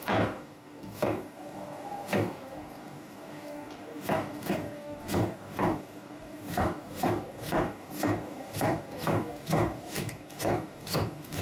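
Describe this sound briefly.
Kitchen knife chopping onion on a plastic cutting board. A few scattered strokes come first.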